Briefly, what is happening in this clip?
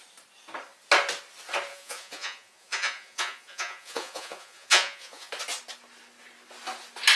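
Metal bar clamps being handled and set on a glued-up table edge.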